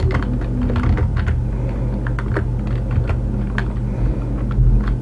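Computer keyboard typing: scattered single keystrokes at an irregular pace, with a faint steady low hum underneath.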